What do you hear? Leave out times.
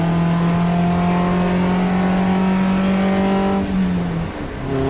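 Van engine heard from inside the cab, pulling hard.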